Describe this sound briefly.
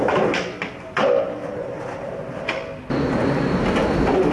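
Skateboard wheels rolling steadily over rough pavement, with several sharp clacks of the board hitting the ground.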